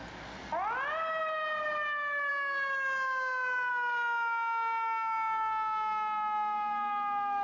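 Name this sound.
fire truck siren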